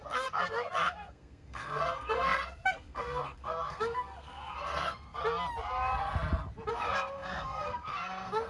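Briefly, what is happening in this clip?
A flock of birds calling, many loud calls overlapping one another without a break.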